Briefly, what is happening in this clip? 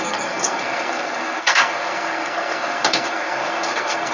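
Knife cutting a guava on a plate: a few sharp clicks as the blade meets the plate.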